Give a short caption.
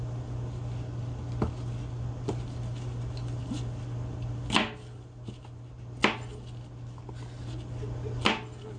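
Chef's knife chopping through produce onto a plastic cutting board.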